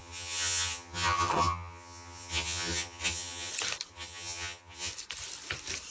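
Thin used tea bag paper rustling as it is pressed and rubbed flat by hand over a glued paper tag. A single sharp knock comes about one and a half seconds in, followed by a string of short rubbing and tapping sounds.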